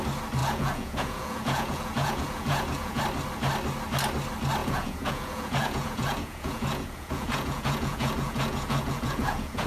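HP inkjet printer printing on its finest quality setting: the print-head carriage shuttles back and forth in a quick, even rhythm of short pulses as the sheet feeds out a little at a time.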